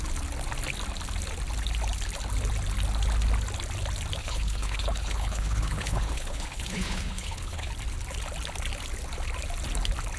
Florac, Place Boyer
The fountain, a truck passing by.